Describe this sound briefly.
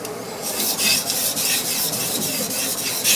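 Knife blade stroked back and forth on a wet 8000-grit Carborundum waterstone: a faint, soft scrape with each pass. The dense fine stone is very quiet and makes almost no noise.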